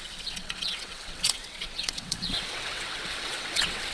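Small creek's running water, with a few small sharp clicks and rustles from handling over dry grass.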